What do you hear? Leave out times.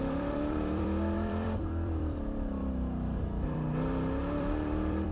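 Car engine heard from inside the cabin on an autocross run, its pitch repeatedly rising and falling as it accelerates and lifts between cones.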